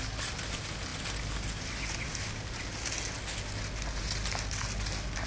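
Outdoor background noise: a steady low hum with many scattered short ticks and rustles.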